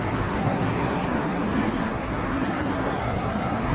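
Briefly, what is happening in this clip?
Steady city-street traffic noise, an even hum with no distinct events.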